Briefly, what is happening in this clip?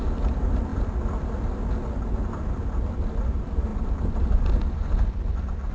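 Steady low road and engine rumble of a moving vehicle, picked up by a dash camera inside the cab.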